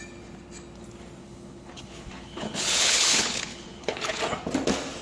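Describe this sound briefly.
Electrical wires being handled and twisted together at a baseboard heater's wiring compartment.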